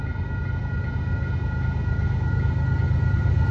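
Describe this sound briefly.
Union Pacific freight locomotive sounding its multi-chime air horn for the grade crossing.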